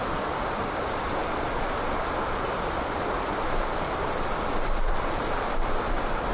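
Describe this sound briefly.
Outdoor ambience.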